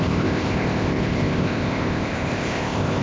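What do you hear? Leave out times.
Steady rush of ocean surf mixed with wind buffeting the microphone.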